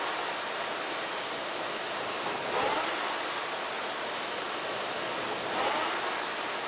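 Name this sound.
rowing machine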